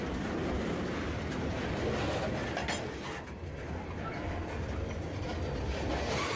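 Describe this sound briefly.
Freight train cars rolling past at close range: a heavy steady rumble of steel wheels on rail.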